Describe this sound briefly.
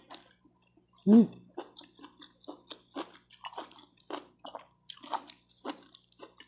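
Close-miked eating: a woman chewing and slurping saucy fried noodles, with many quick wet mouth clicks and smacks and a few longer slurps as she sucks noodles in.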